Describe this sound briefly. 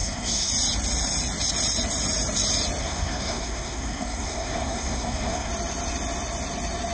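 Miniature live-steam railway running: irregular puffs of steam hiss over steady running noise from the small ride-on train.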